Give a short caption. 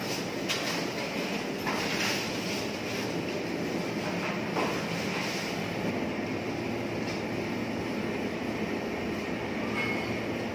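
Steady mechanical hum with a rushing noise, and a few faint light clicks.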